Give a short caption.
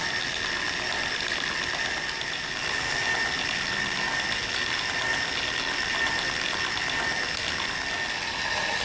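Motor-driven hinge exerciser running steadily.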